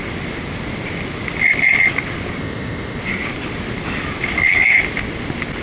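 A big conventional fishing reel under load from a hooked goliath grouper gives two short buzzing bursts about three seconds apart, each made of a few quick pulses, over steady background noise.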